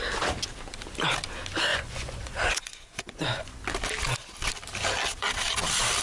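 Irregular rustling and scraping of cloth and a handheld camera being moved about, with scattered short clicks and bumps.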